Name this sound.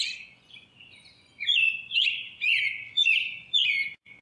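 hippopotamus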